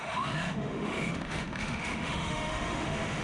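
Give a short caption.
Traxxas Sledge RC monster truck driving across a grass and dirt yard on a 4S battery: its brushless motor and drivetrain whine, rising and falling with the throttle, over the rush of the tyres.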